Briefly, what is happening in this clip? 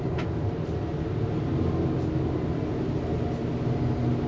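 Triple 300-horsepower Mercury V8 outboards running hard with the throttle down: a loud, steady, deep engine drone.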